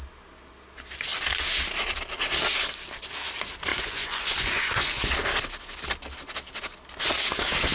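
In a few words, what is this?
handling noise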